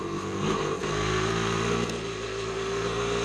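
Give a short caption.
1975 Yamaha DT250B's single-cylinder two-stroke engine running hard on a trail ride, its revs rising and falling again and again as the throttle is worked.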